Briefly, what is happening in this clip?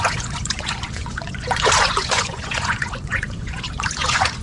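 Water splashing and trickling in irregular bursts while the freshly gutted stingray is rinsed by hand.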